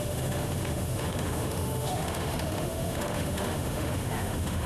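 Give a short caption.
Nissan Diesel KC-RM bus under way, heard from inside the passenger cabin: its 6.9-litre FE6E six-cylinder diesel gives a steady low drone, with road noise.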